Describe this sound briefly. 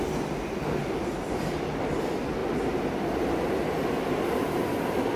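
New York City subway R62A trains moving through a station.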